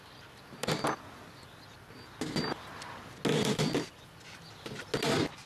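Hammer tapping finish nails into wooden roof trim through pre-drilled pilot holes, in four short bouts of taps with pauses between.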